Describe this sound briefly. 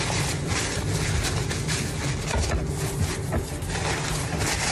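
Paper towel rustling and rubbing as excess dark wax is buffed off a resin robin figurine, with a couple of brief knocks.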